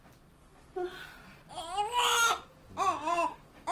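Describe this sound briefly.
Newborn baby crying in short, high wails.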